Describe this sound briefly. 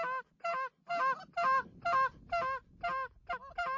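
Canada goose honking: a few drawn-out honks.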